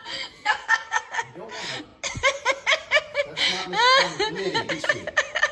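A woman laughing in quick repeated bursts, breaking off briefly about one and a half seconds in and then starting again.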